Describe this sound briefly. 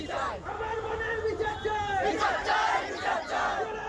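A crowd of protesters shouting slogans in Bengali together, many voices drawn out in long, loud calls.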